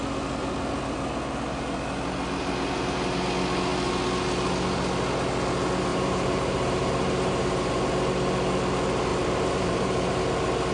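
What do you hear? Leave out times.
Vintage Ferguson tractor engine running steadily at a constant speed.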